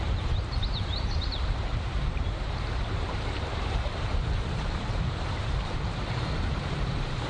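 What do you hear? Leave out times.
Steady rushing outdoor noise, with wind buffeting the microphone as a low, uneven rumble.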